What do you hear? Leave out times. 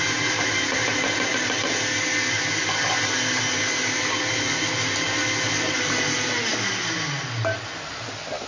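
A small electric motor running at steady speed with a high whine.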